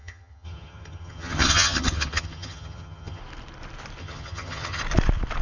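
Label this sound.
firework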